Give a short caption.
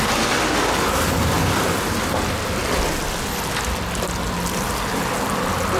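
Mushroom sauce with Dijon mustard simmering and sizzling in a cast-iron Dutch oven while a wooden spatula stirs it. The spatula scrapes through the sauce and makes light taps against the pot.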